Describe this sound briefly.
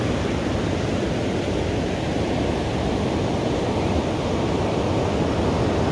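Ocean surf: a steady wash of waves on a beach.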